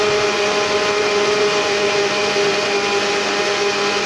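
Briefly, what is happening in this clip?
Electric countertop blender running steadily at speed, blending chopped mango with water and sugar into juice: a steady motor whine over the whir of the liquid.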